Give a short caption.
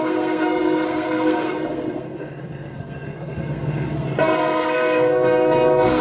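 Diesel freight locomotive air horn sounding three long chords as a Canadian Pacific train approaches.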